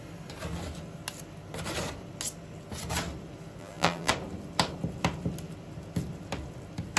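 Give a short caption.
Two metal spatulas chopping and mashing rolled-ice-cream mix on a stainless steel cold plate: irregular sharp clacks of the blades striking the steel, bunched into quick flurries, with softer scraping between them over a low steady hum.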